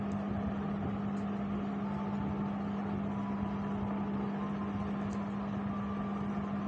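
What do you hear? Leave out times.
A steady low hum over an even background hiss, unchanging throughout, with a few faint light ticks.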